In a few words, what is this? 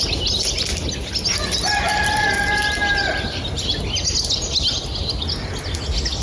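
rooster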